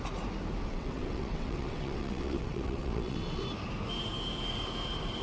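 A Tata goods truck's engine and road noise running steadily at highway speed, heard from inside the cab. About four seconds in, a thin, steady high tone comes in over the rumble and holds.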